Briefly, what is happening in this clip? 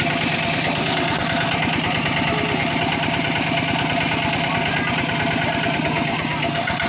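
A Kubota RT120 single-cylinder diesel engine on a two-wheel walking tractor runs steadily with a fast, even chugging as it works under load in mud.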